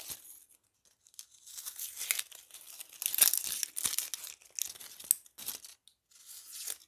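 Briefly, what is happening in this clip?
Dry, papery onion skins crackling and tearing as they are peeled off an onion by hand.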